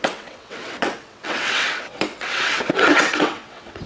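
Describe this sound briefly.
Clear plastic bags crinkling and rustling as a boxed figure and its round base are handled and unwrapped, in stretches with short pauses, mixed with light clicks and knocks of plastic parts.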